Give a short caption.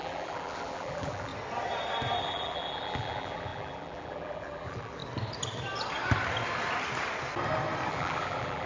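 Basketball bouncing on a hardwood gym floor, with echoing voices and shouts from players and onlookers breaking in a few times.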